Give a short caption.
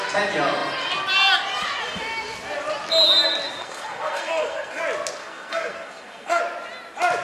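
Voices of players and spectators calling out in a school gymnasium.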